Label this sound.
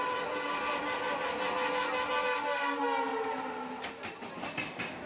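train horn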